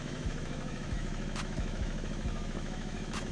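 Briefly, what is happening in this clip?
Walk-behind two-wheel hand tractor's engine running steadily as it works a flooded rice paddy.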